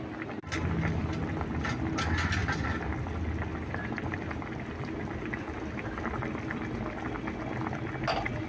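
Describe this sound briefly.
Tilapia fish curry boiling in a metal kadai, a steady run of small bubbling pops.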